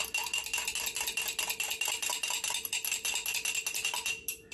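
A metal fork beating a raw egg in a small glass jar, with rapid, steady clinking of the fork against the glass that stops about four and a half seconds in.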